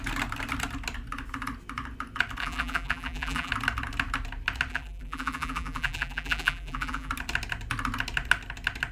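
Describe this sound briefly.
Fast typing on two 60% mechanical keyboards in turn: an Epomaker Skyloong SK61 with Gateron Optical Yellow linear switches and a DIERYA DK61E with brown tactile switches. It makes a steady clatter of keystrokes, broken by a few brief pauses.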